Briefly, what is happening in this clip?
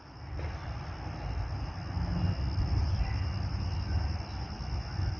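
A steady, high-pitched chorus of insects, two unbroken tones held throughout, over an uneven low rumble of wind on the microphone.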